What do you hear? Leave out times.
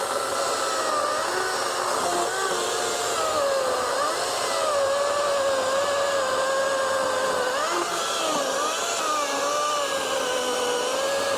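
Harbor Freight Atlas 40V 16-inch brushless battery chainsaw cutting into a log, its motor whine and chain noise rising and falling in pitch as the load changes.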